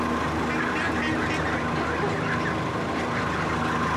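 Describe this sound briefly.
A motor or engine running steadily, a constant hum with a held tone. Short high peeps of young ducks and geese sound over it now and then.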